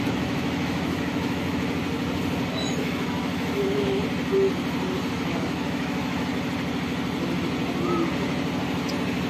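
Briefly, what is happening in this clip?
A steady low machine drone runs throughout.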